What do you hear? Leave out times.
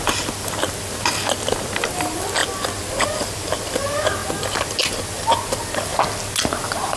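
Close-up eating sounds of fried rice: spoon scraping and scooping, chewing and mouth smacks, with many small clicks. Two sharp spoon clicks.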